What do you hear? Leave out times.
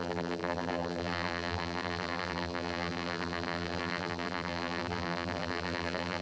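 Steady whir and rushing air of greenhouse ventilation exhaust fans running continuously, with a low hum beneath.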